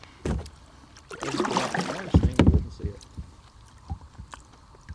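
Kayak paddle strokes: the blade dipping and splashing in the river, with a few knocks. The loudest splashing and two heavy thumps come about two to three seconds in.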